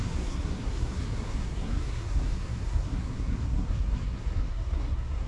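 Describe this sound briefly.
Winnebago motorhome driving on a wet, partly flooded road, heard from inside the cab: a steady low rumble of engine and road.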